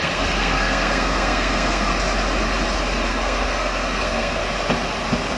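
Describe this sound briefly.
ÖBB class 2068 diesel-hydraulic shunting locomotive moving across the station pointwork.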